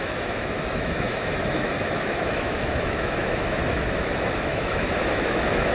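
Sea surf surging and washing against a rocky shore, a steady rush of water that grows a little louder near the end.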